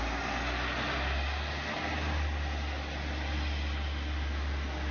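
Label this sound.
bus engine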